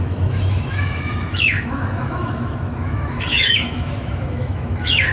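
Myna giving short, harsh squawks about every two seconds, each call sliding down in pitch.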